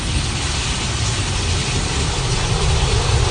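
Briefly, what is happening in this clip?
Simulated thunderstorm: steady hiss of rain.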